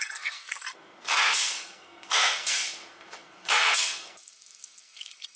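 Air ratchet on a long extension running in gearbox housing bolts: three short, loud hissing runs of about half a second each, after about a second of light ratchet clicking.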